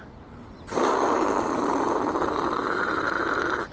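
A loud, steady machine noise starts suddenly about a second in and cuts off sharply about three seconds later.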